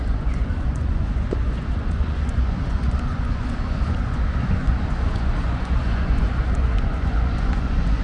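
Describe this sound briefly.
Steady low rumble of city road traffic, with no distinct events standing out.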